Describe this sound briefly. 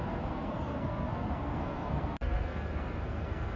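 Steady road traffic noise with no distinct events.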